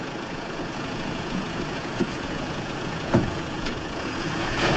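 Minivan engine running steadily, with a few short knocks on top, the clearest about three and a half seconds in.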